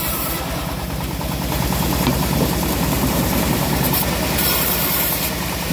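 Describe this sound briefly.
Homemade band sawmill running: its engine runs steadily with an even pulse while the band blade saws lengthwise through teak logs.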